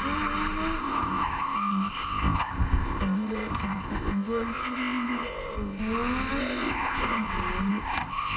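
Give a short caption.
Race car engine revving hard.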